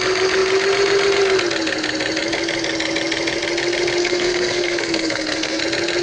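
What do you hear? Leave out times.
Singer Model 513 sewing machine running with its underside open.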